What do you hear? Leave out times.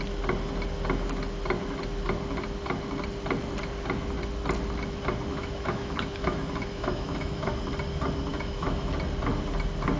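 Stirling engine with a Ross yoke mechanism running, its linkage giving off a steady, rapid, even ticking over a faint hum.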